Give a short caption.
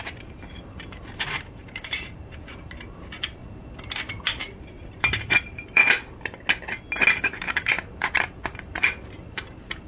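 Thin iron plates of a MULGOTO stove windscreen / lantern warmer clinking and scraping against each other as they are handled.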